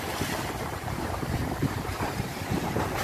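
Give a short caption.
Sea surf washing and breaking over rocks, with wind buffeting the microphone in a gusty low rumble.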